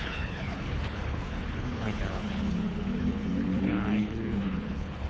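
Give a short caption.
Steady low rumble of city traffic.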